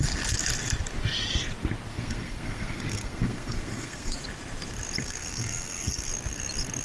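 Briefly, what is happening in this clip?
Rod, reel and camera handling noise while playing a hooked fish on a spinning rod: scattered knocks and rustling.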